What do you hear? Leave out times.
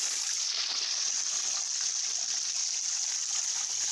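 Water pouring out over the rim of a tipped plastic tub and splashing onto a wet floor: a steady gushing splash that does not let up.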